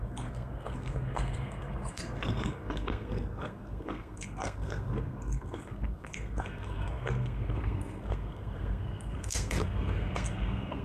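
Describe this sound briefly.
Close-miked chewing and biting of crunchy food: wet chewing sounds with frequent sharp crunches, a few of them louder, as spicy papaya salad with rice noodles and raw vegetables is eaten.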